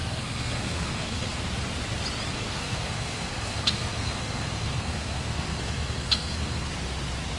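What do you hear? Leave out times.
Steady outdoor background noise.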